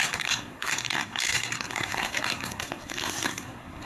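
Plastic trading-card pack wrapper crinkling and cards rustling as they are handled, busiest in the first second and a half with a light tap, then thinning out and fading.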